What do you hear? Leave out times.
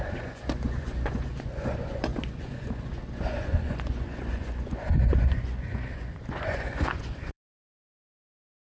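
Footsteps of a person walking at a steady pace along a trail, short regular steps over a low rumble.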